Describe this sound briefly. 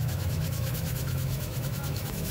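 Scrubbing the rubber grip handles of a pair of pliers in soapy water by hand: a steady, scratchy rubbing.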